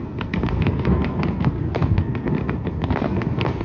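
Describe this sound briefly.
Aerial fireworks display: shell bursts going off in a continuous barrage over a steady low rumble.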